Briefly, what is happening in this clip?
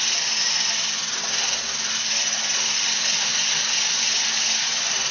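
Handheld immersion (stick) blender running steadily in a glass of heavy cream, vanilla and coffee, whipping it toward stiff peaks. The motor gives a constant hum with a hiss of churning cream, dipping briefly a few times.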